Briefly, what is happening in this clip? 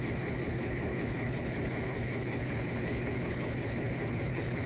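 Locomotive engine idling: a loud, steady low drone with a few higher steady tones above it, from the diesel locomotive coupled to the front of a steamed-up DR Class 52 steam locomotive.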